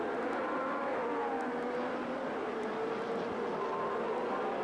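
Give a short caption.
ITC Class 1 touring cars' V6 racing engines running hard. Several overlapping engine notes rise and fall in pitch.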